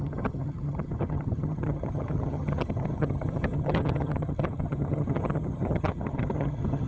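Heavy wind buffeting the microphone: a loud, continuous low rumble broken by many sharp crackles.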